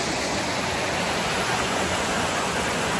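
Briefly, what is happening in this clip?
Steady rush of a mountain river's water cascading over granite rocks in small rapids.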